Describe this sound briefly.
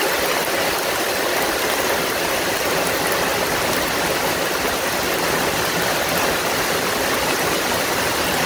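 Heavy rain falling steadily on forest foliage, with gusts of wind rumbling low.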